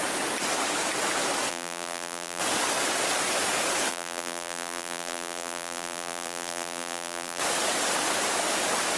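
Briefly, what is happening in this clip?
Steady rush of a jungle stream's water running over rocks, even and unbroken.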